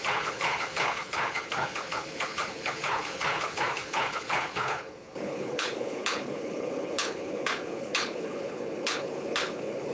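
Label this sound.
power hammer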